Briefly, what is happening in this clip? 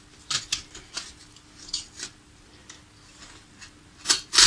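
Scattered clicks, taps and short scrapes of a circuit board with metal shield cans being seated into a transceiver's metal chassis and its cables pushed into place.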